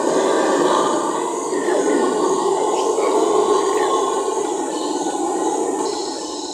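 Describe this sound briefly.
A troop of red howler monkeys calling in a loud, drawn-out chorus of roars that swells and fades in waves.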